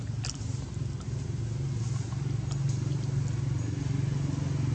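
Steady low engine drone with a fine, even pulse, growing slightly louder, with a faint click about half a second in.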